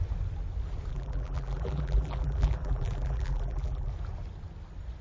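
Wind rumbling on the microphone over small waves washing and lapping against the boulders of a rock breakwater.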